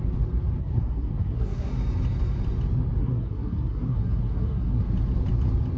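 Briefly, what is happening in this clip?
Car cabin noise while driving: a steady low rumble of engine and tyres on the road.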